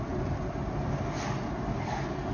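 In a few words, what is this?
car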